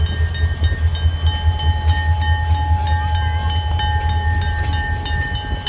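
Diesel freight locomotive passing close by with its cars, its engine giving a loud, deep drone. Several steady high-pitched tones ring above it, starting and stopping at irregular moments.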